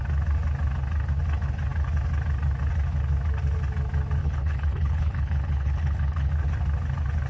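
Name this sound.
car engine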